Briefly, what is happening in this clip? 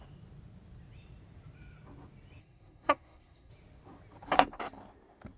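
Kitchen knife cutting tomatoes and zucchini on a wooden cutting board.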